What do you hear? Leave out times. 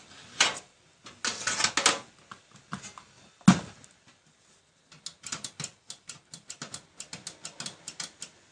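Handling noises from working inside an open desktop PC case.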